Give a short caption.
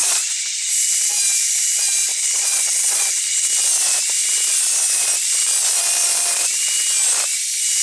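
Electric angle grinder with a small cutting disc running at speed and cutting into a PVC strip, a steady high whir with a whine that wavers as the disc bites.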